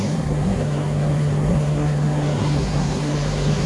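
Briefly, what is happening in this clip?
Steady low hum holding two low tones, unchanging throughout.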